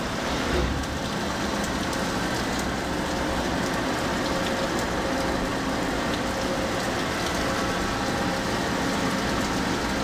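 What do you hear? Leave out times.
Toshiba BTD13 CNC horizontal boring mill running.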